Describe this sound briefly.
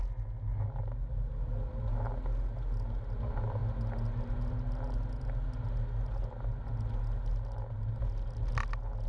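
Steady low rumble of a Porsche 997 driving on a wet road, heard from inside the cabin: engine and tyre noise, with occasional light clicks.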